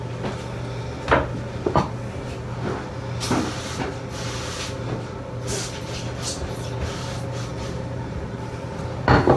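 Scattered knocks and clatters of household cleaning things being handled and set down around a bathroom sink, the loudest double knock near the end, over a steady low hum.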